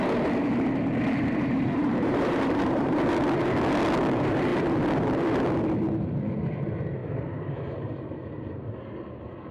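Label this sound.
aircraft engine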